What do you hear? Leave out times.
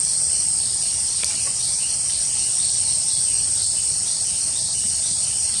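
Steady high-pitched chorus of insects, crickets or cicadas, in tropical tree canopy.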